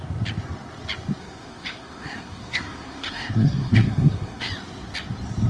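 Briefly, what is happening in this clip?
Many short, harsh bird calls in quick succession, from birds other than the quacking mallard.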